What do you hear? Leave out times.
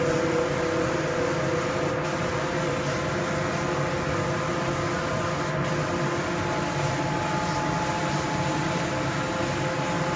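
Spray-painting equipment running in a paint booth: a steady hiss of air under a hum of several steady tones, unbroken throughout.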